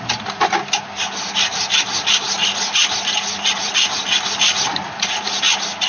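Body file in a wooden backing being pushed across a cast aluminium carriage casting held in a vise: repeated rasping strokes, about two to three a second, as the surface is gently filed flat.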